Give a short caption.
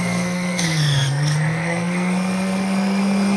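Electric centrifugal juicer motor running with a steady whine.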